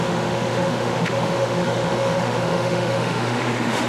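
Steady low mechanical hum in a room, with two faint clicks, one about a second in and one near the end.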